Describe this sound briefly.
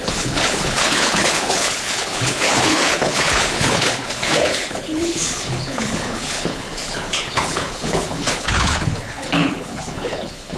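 Indistinct chatter of children's voices filling a classroom, with scattered short knocks and clatter throughout.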